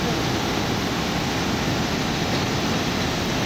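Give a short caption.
Floodwater of a river in spate after about 14 inches of rain, rushing over the Rumpum waterfall in a steady roar.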